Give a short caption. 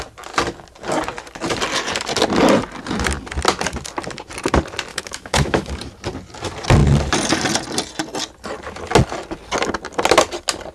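Plastic toy packaging being handled, cut with scissors and pulled apart: an irregular run of sharp crinkles, crackles and clicks with rustling between.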